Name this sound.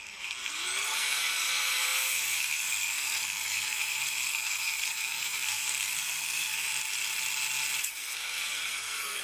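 angle grinder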